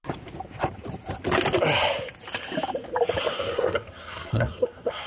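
Plastic coolant pipe being worked off the water pump housing of an Audi EA888 Gen 3 engine: clicks and scrapes of the fitting, with a short splashy rush about one and a half seconds in as coolant spills out.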